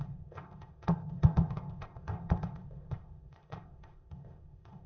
drizzle. rain pipe on the closed school. magnetic contact microphones